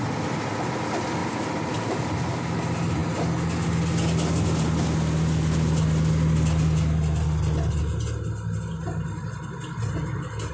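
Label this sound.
tractor engine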